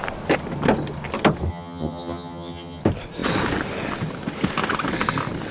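A pickup truck's door being opened and someone getting into the cab: a few sharp clicks and knocks, a heavier knock about two and a half seconds in, then rustling.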